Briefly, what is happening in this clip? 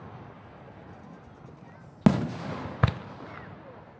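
Fireworks shells bursting: two sharp bangs.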